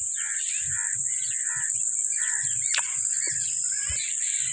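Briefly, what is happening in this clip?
Rose-ringed parakeets chirping and chattering: a dense, continuous run of short, overlapping high calls. Underneath is a steady high-pitched hiss.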